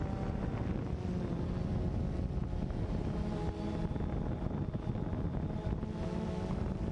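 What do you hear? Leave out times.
Multirotor drone's electric motors and propellers humming close to the camera, several steady tones that step up and down in pitch as the throttle changes.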